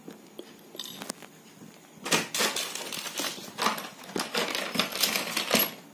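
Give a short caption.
Handling noises from the earphone, the cloth and the tools: a few faint clicks.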